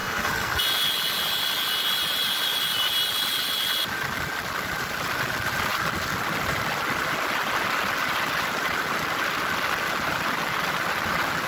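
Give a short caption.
Yamaha R15 V3's 155 cc single-cylinder engine running flat out near its top speed, around 134 to 142 km/h, under a steady loud rush of wind on the microphone.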